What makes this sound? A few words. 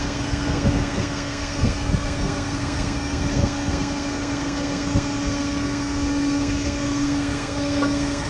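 machinery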